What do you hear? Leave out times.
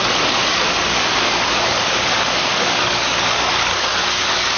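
Steady rushing of floodwater streaming across a flooded road, an even, loud hiss of moving water.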